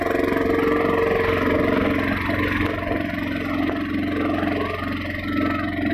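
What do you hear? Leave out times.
A motorboat's engine running steadily under way, with water rushing and splashing along the hull.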